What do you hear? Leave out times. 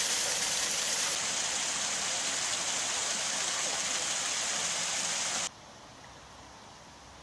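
Water gushing through the leaking wooden gate of a canal lock and splashing down into the lock chamber: a loud, steady rush.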